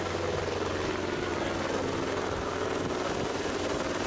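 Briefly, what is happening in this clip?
Light helicopter flying overhead: a steady, loud rotor and engine drone whose pitch slowly shifts as it passes.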